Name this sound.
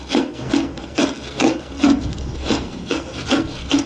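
ice chewing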